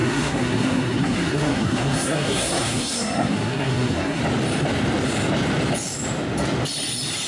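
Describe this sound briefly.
Freight train's hopper wagons rolling past at close range, wheels clattering steadily over the rails.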